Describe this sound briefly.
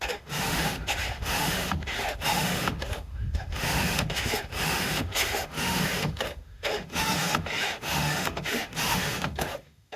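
A 7/32-inch round chainsaw file rasping across the cutter teeth of a Husqvarna 572 XP's chain in quick repeated strokes.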